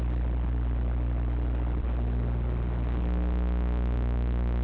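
Loud, steady electrical buzz with many evenly spaced overtones, from the audio track of an analog FPV camera's video link. About three seconds in, more high overtones join the buzz.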